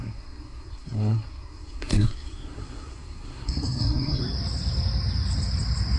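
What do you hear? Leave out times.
A 40-pound Ferguson longbow shot.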